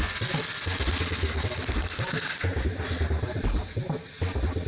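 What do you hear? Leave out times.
Battery-powered toy Gordon engines pushing against each other on plastic track: small motors buzzing and gears clicking and ratcheting as the wheels strain.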